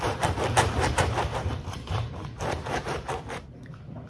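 Serrated knives sawing through the tops of raw artichokes on plastic cutting boards: a quick run of short sawing strokes that stops about three and a half seconds in.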